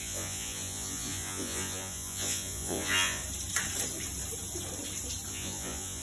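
Water running from a tap into a stainless steel sink, steady, with a few light clatters near the middle.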